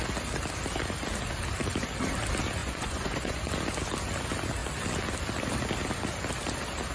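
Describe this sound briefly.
Heavy rain falling steadily: a dense patter of many separate drops.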